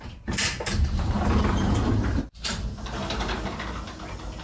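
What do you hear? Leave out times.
Curtains being drawn open along their rails, along with a sliding glass window or balcony door.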